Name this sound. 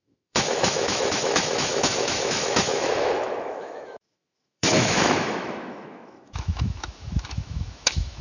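gun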